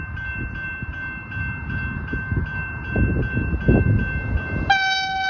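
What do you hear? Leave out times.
Level crossing warning bells ringing in rapid, steady strokes while the crossing is closed.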